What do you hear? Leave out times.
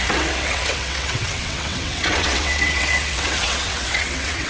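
Radio-controlled touring cars racing around a track, their motors and tyres coming up in hissy bursts over a steady low hum.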